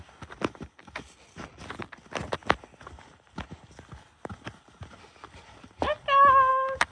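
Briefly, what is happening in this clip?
Footsteps on a concrete path, irregular light knocks and scuffs as someone walks.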